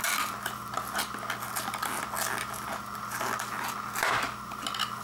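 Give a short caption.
Fingers opening and handling a small paperboard cookie box: scattered taps, scrapes and rustles of cardboard.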